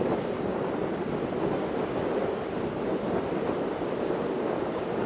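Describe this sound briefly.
Wind blowing across the microphone mixed with the wash of choppy river water: a steady, unbroken rushing noise with no engine tone.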